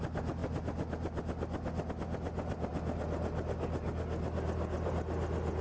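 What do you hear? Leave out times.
Robinson R44 Astro helicopter running on the ground, its rotor beating in a fast steady chop over a steady engine drone.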